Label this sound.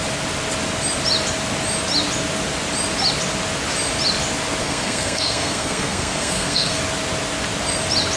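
bird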